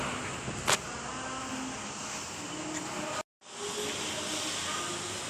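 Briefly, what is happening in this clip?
Street ambience with traffic noise.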